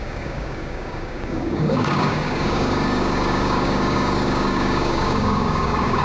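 Roller brake tester's electric motors driving the rollers under a car's rear wheels, a steady machine whine and rumble that grows louder about one and a half seconds in. The rear brakes are being tested for efficiency.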